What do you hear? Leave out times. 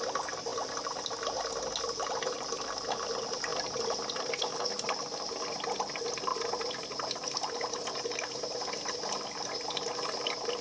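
Fish-tank water bubbling and trickling steadily, full of tiny crackles, over a steady hum.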